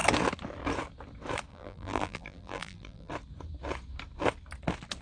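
Crisp, irregular crunching of Beaver Nuggets, a sweet puffed-corn snack, being chewed close to the microphone. A louder crinkle of the plastic snack bag comes right at the start.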